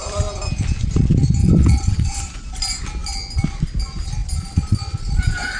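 Sheep and goats bleating, with faint clinks of livestock bells, over low rumbling that comes and goes and is loudest about a second in.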